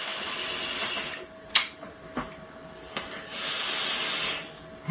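Airy hiss of a drag on a sub-ohm dripping-atomizer vape, about a second long, then two short clicks. About three and a half seconds in comes a long, breathy exhale of the vapour cloud.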